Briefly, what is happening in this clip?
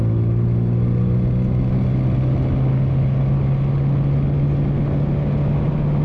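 Tiller-steered outboard motor on a jon boat running at a steady speed under way, with water rushing along the hull.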